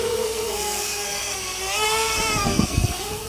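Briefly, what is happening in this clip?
Small FPV quadcopter's motors and propellers whining in flight, the pitch rising and falling constantly with throttle and stick corrections as the pilot overcompensates on the controls.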